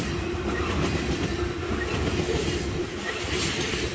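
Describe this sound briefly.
Oil train of tank cars rolling past close by: steady rumble of steel wheels on rail, with regular clickety-clack as wheels cross rail joints and a steady hum underneath.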